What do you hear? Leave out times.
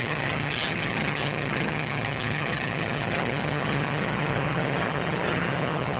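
Steady, loud, noisy rumble of vehicle engines and plant machinery in a gravel and concrete yard.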